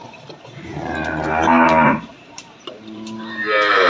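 Cattle mooing: one long moo about a second in that grows louder toward its end, and a second moo starting near the end that rises in pitch.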